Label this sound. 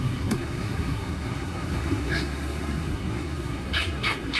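dog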